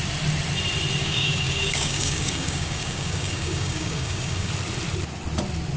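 Fenugreek-leaf masala and eggs sizzling in a frying pan, with a couple of clicks and one sharp knock about five and a half seconds in.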